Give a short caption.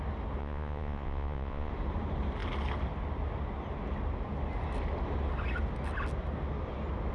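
Steady rush of the river flowing over riffles, mixed with wind buffeting the microphone.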